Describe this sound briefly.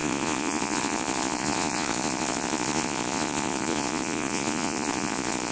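Primax concrete mixer's engine running steadily with no trouble while the mixing drum turns.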